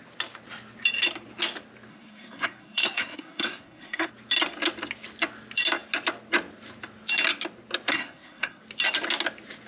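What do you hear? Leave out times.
A wrench working a motorcycle's rear chain adjuster while chain tension is set and the wheel squared.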